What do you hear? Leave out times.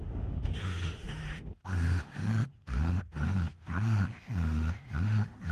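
Wild orca vocalizing in imitation of a speedboat engine.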